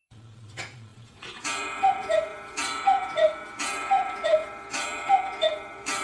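Mechanical Black Forest cuckoo clock striking the hour: the bellows cuckoo call, two notes high then low, repeats about once a second, each call with a sharp metallic strike that rings on. A click from the mechanism comes about half a second in, before the calls start.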